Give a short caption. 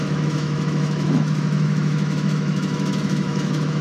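Tractor engine running steadily under load, heard from inside the cab, while it pulls a field cultivator.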